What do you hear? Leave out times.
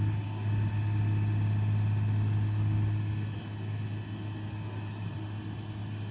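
Mobile crane's engine running steadily with a deep, even hum while the crane holds and swings a suspended mobile home.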